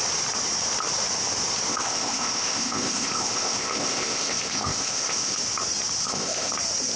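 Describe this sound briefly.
Steady high-pitched chorus of insects.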